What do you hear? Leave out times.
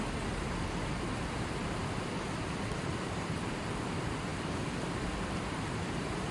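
Fast river flowing over boulders and stones: a steady, even rush of water.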